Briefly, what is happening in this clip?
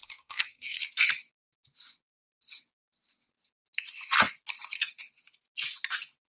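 Tarot cards being drawn from a deck and laid face up on a cloth table mat: faint, scattered rustles and slides of card against card and cloth.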